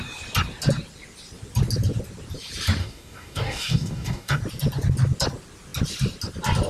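Typing on a computer keyboard: irregular key clicks with dull thuds, and a couple of soft breathy noises between them.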